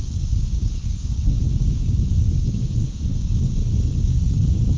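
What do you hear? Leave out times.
Wind buffeting an outdoor microphone: a steady low rumble that swells and falls in gusts, with a faint hiss above it.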